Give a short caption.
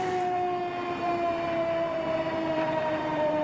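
A fire engine's mechanical siren coasting down: one steady, rich tone slowly falling in pitch.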